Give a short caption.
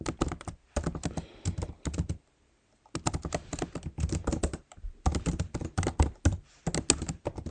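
Typing on a computer keyboard.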